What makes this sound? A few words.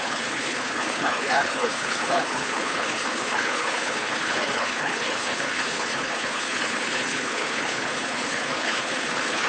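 engine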